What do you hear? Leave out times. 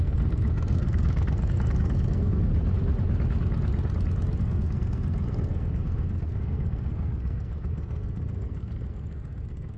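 Motorcycle engine running steadily under way.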